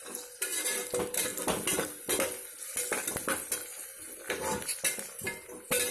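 Metal spoon scraping and clinking against the inside of a pressure cooker, stirring sliced onions and green chillies frying in oil, with irregular knocks over a soft sizzle.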